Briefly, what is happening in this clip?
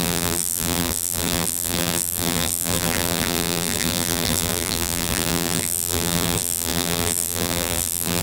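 Cotton pad wet with nail polish remover rubbed back and forth over a Glock slide.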